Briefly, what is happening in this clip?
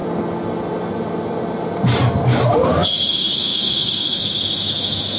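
NC lathe working black Bakelite.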